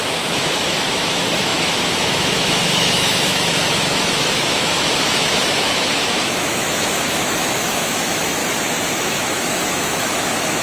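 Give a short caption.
Floodwater of the Koshi River rushing and churning through the barrage: a steady, unbroken noise of turbulent water.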